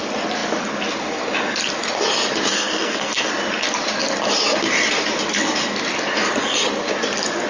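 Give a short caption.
Eating by hand from a stainless steel plate: scattered light clinks and taps of fingers and rice against the steel, with chewing between them.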